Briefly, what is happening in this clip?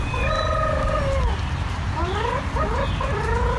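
Short rising-and-falling bird calls, repeated over and over through the stretch, some overlapping at different pitches.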